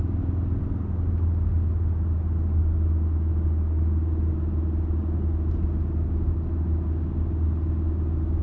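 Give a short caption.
Ford Focus RS's turbocharged 2.3-litre four-cylinder engine and tyre noise heard from inside the cabin while driving.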